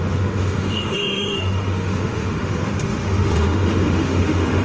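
Manitou backhoe loader's diesel engine running steadily, with a vehicle horn tooting briefly about a second in.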